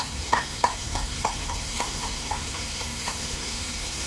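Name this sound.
frying food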